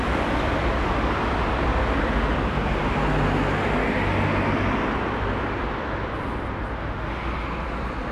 Rijeka, Croatia, Night Of Museums - Night of Museums - Sound Walk 1
Night of Museums 2017 Rijeka
27 January 2017